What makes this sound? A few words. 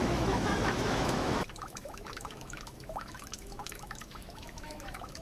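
water trickle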